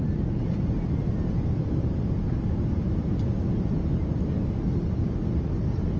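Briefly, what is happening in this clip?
Steady cabin noise of a Boeing 777-200 in flight: an even, low rumble, with a few faint clicks.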